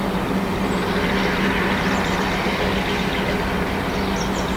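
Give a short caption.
Class 42 Warship diesel-hydraulic locomotive D832 'Onslaught' running as it draws a passenger train into the station.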